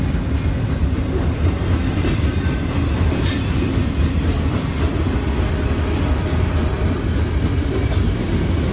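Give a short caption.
Freight train approaching and passing through a grade crossing: a rumble builds.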